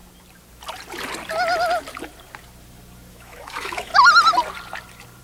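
Common loon giving its tremolo call twice, a fast wavering, quavering cry, with water splashing under it. The second call is louder.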